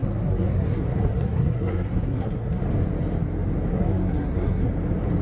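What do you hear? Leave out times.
Scania DC9 nine-litre six-cylinder diesel of a Scania K94UB bus running steadily while the bus is under way, heard from inside the cabin as a low engine drone over road noise.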